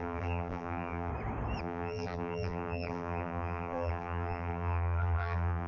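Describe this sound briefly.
Peachicks peeping over and over.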